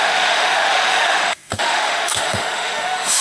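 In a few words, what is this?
crowd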